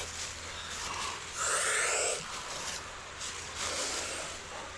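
Several people doing Wim Hof Method power breathing: deep, forceful breaths drawn in and let out, one about every second, close to the microphone.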